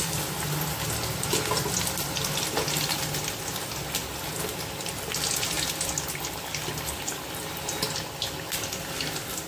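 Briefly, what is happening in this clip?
Whole small brinjals frying in hot mustard oil in an aluminium kadhai on low flame: a steady soft sizzle with frequent small crackling pops, growing gradually quieter as the brinjals are lifted out of the oil.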